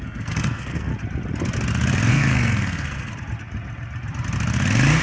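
2007 Honda VTX1300C's liquid-cooled 1300 V-twin idling and revved twice with the throttle, about two seconds in and again near the end, the pitch rising and falling back each time.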